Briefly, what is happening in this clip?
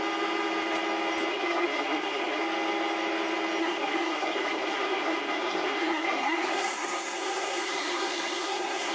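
Metal lathe running at steady speed with an even motor and gear whine, spinning a steel workpiece.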